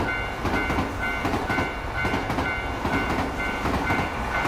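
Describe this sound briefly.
A railroad crossing warning bell dinging in a quick, even rhythm while a train passes with a steady rumbling rush of wheel noise.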